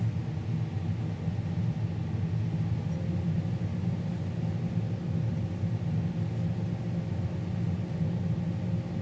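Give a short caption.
Combine harvester running steadily while cutting: a loud, low, even engine and machinery hum.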